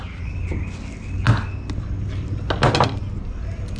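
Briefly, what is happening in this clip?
Serrated knife chopping through a tilefish rack's backbone on a cutting table.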